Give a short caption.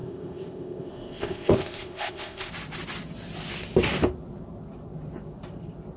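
Kitchen handling sounds over a steady low hum.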